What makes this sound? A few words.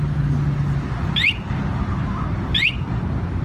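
motorcycle alarm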